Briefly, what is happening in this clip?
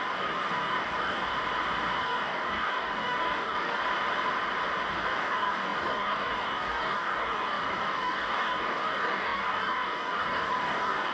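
Steady rush of air over the canopy of a Zugvogel 3a glider in flight, heard from inside the cockpit, with a steady high tone running through it.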